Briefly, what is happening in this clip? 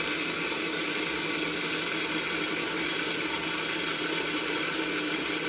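Electric dry mill grinder running steadily under load, grinding raw rice in its cast-iron grinding head.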